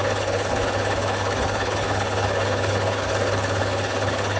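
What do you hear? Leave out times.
Film projector running: a steady mechanical whirr with a rapid rattle from the film transport, unchanged throughout.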